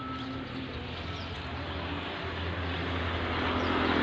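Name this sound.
engine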